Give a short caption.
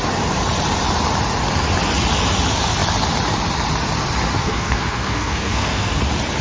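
Steady rain with traffic going by on wet city streets: an even hiss of rain and tyres.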